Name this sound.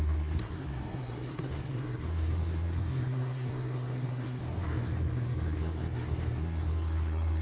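machine hum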